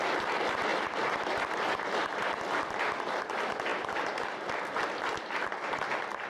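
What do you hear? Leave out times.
Audience applauding.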